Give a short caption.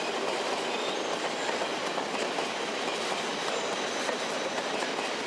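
Steady rain hiss.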